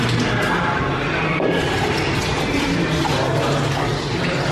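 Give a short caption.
Kitchen tap running into a bowl as pearl millet is rinsed, the water swirled and tipped out.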